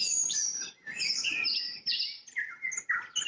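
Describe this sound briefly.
Nightingale singing: rapid trills and runs of fast repeated notes, phrase after phrase with brief pauses between them.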